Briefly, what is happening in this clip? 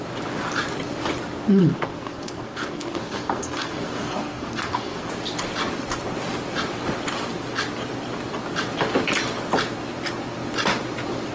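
Close-up eating sounds: biting into and chewing a toasted waffle ice cream sandwich, with scattered sharp crisp clicks and crunches from the waffle.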